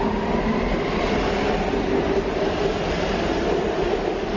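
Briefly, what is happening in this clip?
SEPTA ADtranz M4 subway-elevated train running through a station over steady rail rumble and wheel clatter.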